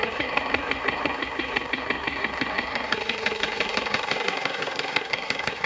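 Vintage tractor engine idling steadily, its firing pulses coming in an even, rapid beat.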